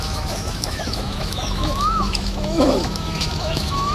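Birds calling over a low steady hum: a short whistled call that rises and falls, heard twice about two seconds apart, and a brief, rougher call just before the second.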